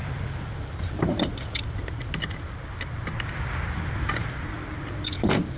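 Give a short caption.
A few sharp metallic clicks and clinks from hydraulic hose fittings being handled and undone on a mini excavator's arm.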